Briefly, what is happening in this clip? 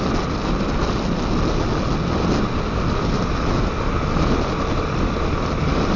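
Yamaha Lander 250 single-cylinder four-stroke engine running steadily while riding in traffic, heard from a helmet-mounted camera with heavy wind and road noise over it.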